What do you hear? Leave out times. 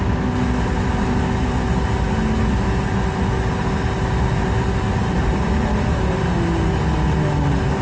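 Steady cabin noise inside a Boeing 717 standing at the gate.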